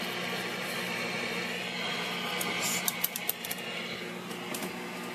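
Steady low hum and hiss from a switched-on vintage hybrid tube television chassis, with a quick run of clicks about three seconds in.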